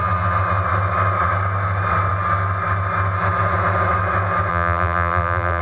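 DJI Phantom quadcopter's motors and propellers running steadily in flight, heard through the GoPro Hero3 Black mounted on it: a constant low hum with a higher whine that wavers slightly.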